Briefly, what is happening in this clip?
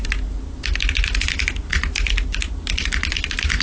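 Fast, continuous typing on a custom Fjell mechanical keyboard with Holy Panda tactile switches lubed with 3203, a full brass plate, shelf-liner foam and GMK Space Cadet keycaps. The keystrokes come in quick runs with short pauses between them.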